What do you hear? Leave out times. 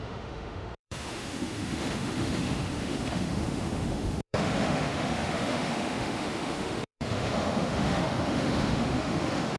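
Ocean surf breaking and washing up the sand, a steady roar with wind on the microphone, in a few short clips separated by brief dropouts.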